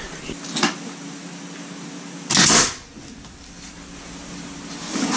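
Pneumatic nail gun firing once, a single sharp shot about two and a half seconds in, driving a nail through trim; a faint click comes earlier.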